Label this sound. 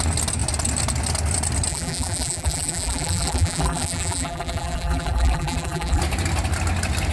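car engine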